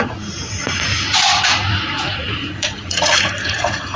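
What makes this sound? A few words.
pouring liquid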